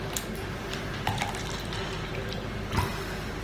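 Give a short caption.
A man drinking water from a plastic bottle: a few faint, scattered clicks and liquid sounds from the bottle and the drinking.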